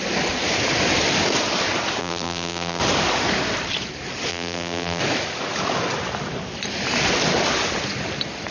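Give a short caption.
Small sea waves breaking and washing up onto the beach.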